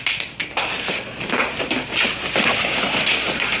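A man clapping his hands several quick times in about the first second, urging someone to hurry off. After that come softer, indistinct noises of movement.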